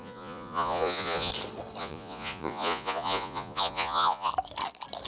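Close-up biting and chewing of crispy roast pork knuckle skin (Schweinshaxe) dipped in barbecue sauce: a run of irregular, crisp crunches starting about half a second in, the loudest around three and a half seconds in.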